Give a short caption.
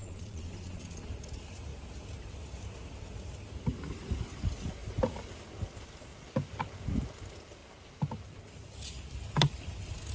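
Knife peeling and slicing a raw potato by hand: scattered soft clicks and knocks as the blade cuts and slices drop into a cardboard tray.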